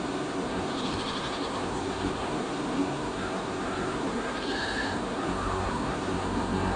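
Outdoor ambience over a steady hiss: short, rapid, buzzy trills recur about every three and a half seconds, with faint thin whistled notes in between, from small animals calling in the surrounding garden.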